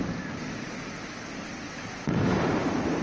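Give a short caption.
Aerial firework shells bursting.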